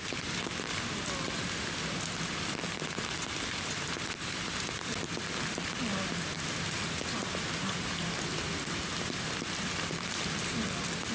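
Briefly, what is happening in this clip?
Steady rain falling on surfaces nearby, a constant hiss dense with the sharp taps of single drops.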